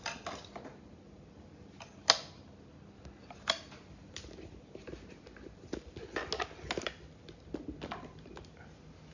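Handling noise: scattered light clicks and clatters as plastic party props, including novelty star-shaped glasses, are taken out of a box and handled. The sharpest click comes about two and a half seconds in, with a cluster of small rattles around seven seconds.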